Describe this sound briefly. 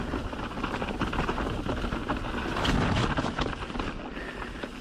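Mountain bike riding down a dirt trail: steady tyre noise and rattling of the bike over rough ground, with wind on the microphone.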